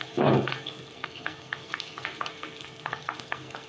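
Chopped onions frying lightly in oil in a nonstick pan, with a faint sizzle. A wooden spatula scrapes loudly about half a second in, then keeps up a run of short scrapes and taps against the pan as the onions are stirred.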